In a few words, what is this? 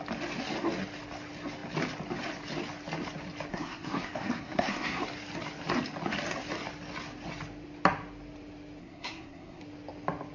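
whisk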